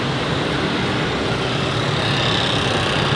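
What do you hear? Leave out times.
Steady city street traffic noise.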